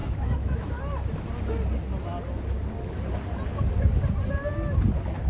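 Steady low rumble of a tour boat running on open water, with wind on the microphone and faint, scattered voices of other passengers.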